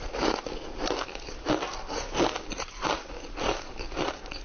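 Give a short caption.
Frozen passion-fruit ice being bitten and chewed: a dense, continuous run of crisp crunches.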